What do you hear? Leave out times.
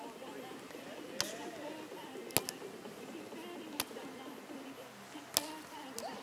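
A beach volleyball being struck by players' hands and forearms during a rally.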